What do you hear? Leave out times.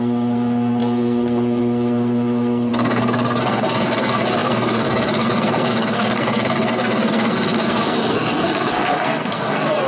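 Homemade wooden milling machine's spindle running slowly while an end mill plunges into steel, a steady mechanical hum with the grinding of the cut. The machine vibrates heavily under the cut.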